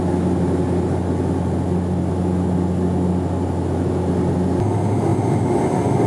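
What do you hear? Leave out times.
Cabin noise of a turboprop airliner beside the propeller.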